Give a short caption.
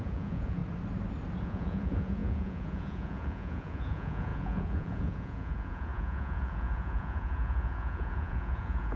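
Field-recording soundscape.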